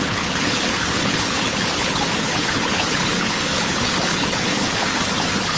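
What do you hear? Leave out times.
Mountain stream rushing down a rocky waterfall: a steady, unbroken sound of falling water.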